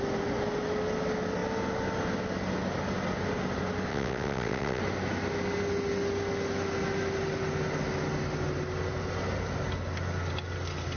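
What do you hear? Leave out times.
Deutz-Fahr 6155 RC Shift tractor's diesel engine running steadily.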